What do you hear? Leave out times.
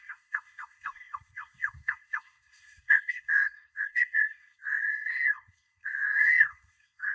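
A man whistling an imitation of a sparrow's call.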